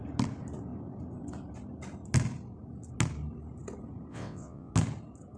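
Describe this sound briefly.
Basketball bouncing on a concrete court.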